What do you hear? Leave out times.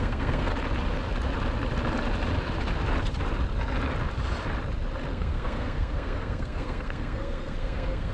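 Mountain bike riding down a dirt trail.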